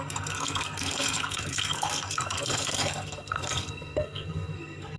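Cauliflower florets tipped from a steel bowl into a pot of water, splashing and plopping in a quick patter that thins out after about four seconds.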